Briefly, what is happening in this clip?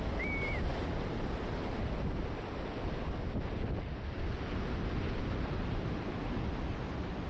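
Black Sea surf washing onto a sandy beach, with strong wind buffeting the microphone in a steady rushing roar that swells and eases.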